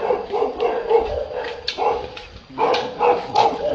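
A dog barking repeatedly in quick runs of barks, with short pauses between the runs.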